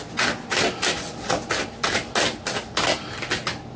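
Tarot cards being shuffled by hand: a run of irregular soft card clicks and flicks, several a second.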